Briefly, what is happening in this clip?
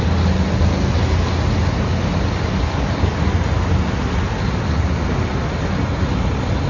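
Steady roar with a low hum at a grill where a handheld gas blowtorch is flaming Wagyu beef skewers.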